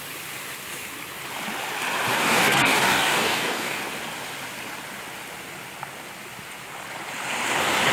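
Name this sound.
waves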